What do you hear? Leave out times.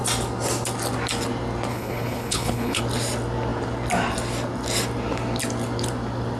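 Metal fork clicking and scraping against a glass food container as fried rice vermicelli is eaten from it: scattered sharp clicks, a few louder than the rest, over a steady low hum.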